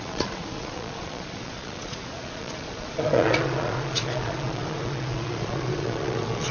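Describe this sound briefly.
A few faint snaps as herb stems are picked.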